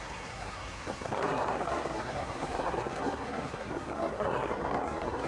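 Engines of classic cars and trucks running as they drive slowly past in a line. About a second in, a louder, uneven rushing noise comes in over the engine rumble.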